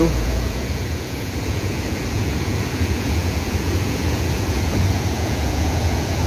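Steady rushing of a waterfall tumbling over rocky tiers, an even noise without breaks.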